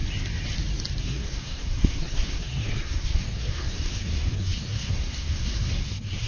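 Outdoor ambience: a fluctuating low rumble of wind on the microphone, with a steady high-pitched trill above it.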